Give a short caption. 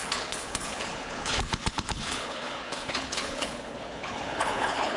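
Airsoft guns firing repeated full-auto bursts of rapid, evenly spaced shots.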